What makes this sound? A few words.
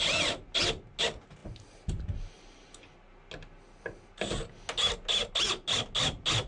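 cordless drill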